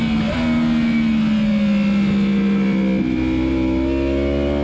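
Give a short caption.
Sport motorcycle engine heard onboard at track speed, its revs climbing under acceleration and falling off for corners, with sharp drops in pitch at quick upshifts.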